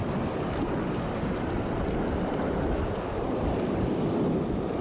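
Surf washing and breaking right around the microphone, mixed with wind buffeting it: a loud, steady, deep rushing noise.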